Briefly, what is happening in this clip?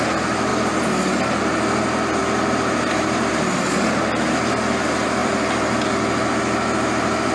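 Ingersoll-Rand LME500C drill rig with its drifter.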